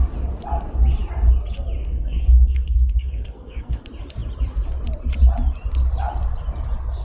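Small garden birds chirping and chattering, with scattered sharp ticks, over a steady low rumble.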